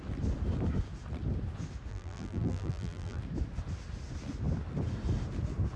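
Wind buffeting the microphone in uneven gusts, a low noise that swells and falls throughout.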